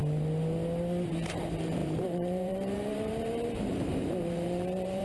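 Motorcycle engine pulling under throttle, its pitch climbing steadily and dipping briefly twice, about two and four seconds in, as the rider shifts up, over wind rush.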